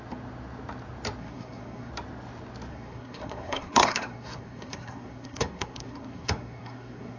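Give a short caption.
Clicks and knocks of a hard drive's plastic caddy and a steel desktop case being handled as the drive is fitted into its bay, irregular.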